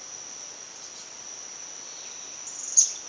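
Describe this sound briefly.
Steady high-pitched insect drone, with a few short bird chip calls.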